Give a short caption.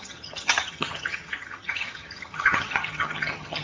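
Chunks of tongkol (mackerel tuna) frying in hot oil in a wok, sizzling and crackling with irregular spits, while a spatula scrapes and turns them in the pan.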